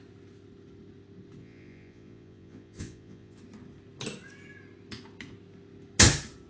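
Tools and small airsoft parts handled on a worktable: a light click about three seconds in, a short high-pitched squeaky call a little after four seconds, and a loud knock a little after six seconds as something is set down.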